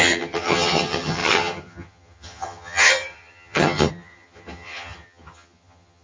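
Stainless steel ladle clanking against a steel pot and metal bowls as soup is ladled out: a run of sharp clatters with a brief metallic ring, the last about three and a half seconds in, then only faint clinks.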